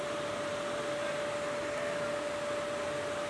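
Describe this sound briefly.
Rotogravure printing machine's hot-air dryer blower running.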